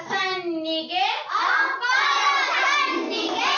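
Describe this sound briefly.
Young children singing a rhyme in a small room.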